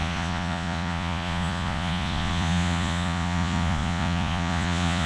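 Vehicle engine running steadily at low speed with an even low hum.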